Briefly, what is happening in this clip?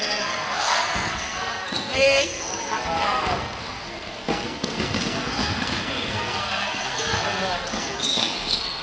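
Basketball bouncing on a sports-hall floor during live play, with players' voices calling out over it.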